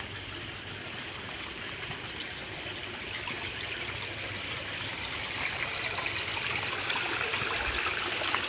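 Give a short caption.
Shallow water trickling and running over stones in a man-made garden creek, a steady faint flow that gradually gets louder.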